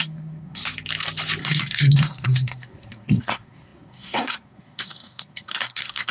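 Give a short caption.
Trading cards being handled and sorted by hand on a table: rapid, irregular rustling and light clicking.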